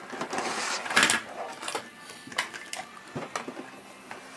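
Plastic Play-Doh toys and tubs being handled, clicking and knocking against a glass-topped table: scattered sharp clicks and knocks, with a louder burst of clatter about a second in.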